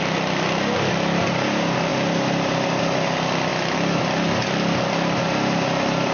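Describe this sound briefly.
An engine running steadily at a constant speed, a continuous even hum that does not change in pace or level.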